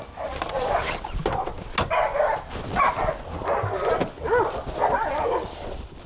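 Catahoula hunting dogs barking and whining in short, scattered calls, with two sharp clicks about one and a half seconds in.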